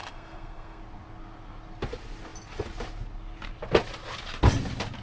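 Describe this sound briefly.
Rummaging through trash in a dumpster: irregular clattering, knocking and rustling as discarded items are pushed aside and picked up.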